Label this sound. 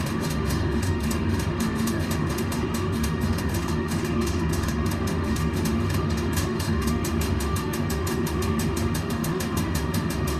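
machine hum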